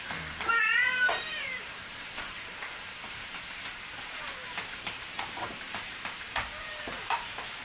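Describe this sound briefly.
A cat meowing in short, repeated mews.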